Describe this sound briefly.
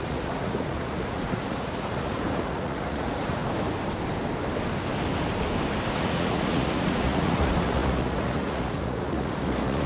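Creek whitewater rushing steadily around a kayak running rapids.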